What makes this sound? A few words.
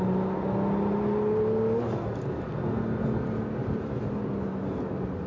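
car engine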